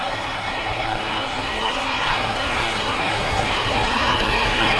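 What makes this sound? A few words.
jet airliner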